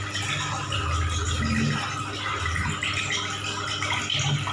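Steady bubbling and trickling of water from a goldfish aquarium's aeration.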